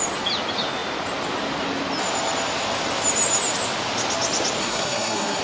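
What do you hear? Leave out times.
Steady outdoor background noise, with small songbirds giving short high chirps now and then throughout.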